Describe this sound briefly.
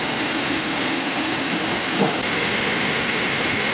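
Electric food processor running steadily, its blade churning a bowlful of threshed rice grains to mill them. A steady high whine rides over the whirring.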